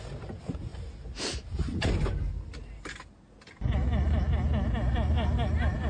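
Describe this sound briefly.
Clicks and knocks from a Unimog truck's door and cab as it is unlocked, opened and climbed into.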